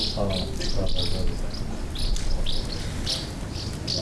Buzludzha, Bulgaria, Drone - In front of Buzludzha - monologue
A security man is reasoning on Bulgarian about the building and the state of the society in Bulgarian. The swallows are singing, some cars in the background of austrian tourists... this is a recording with two microphones
Стара Загора, Бългaрия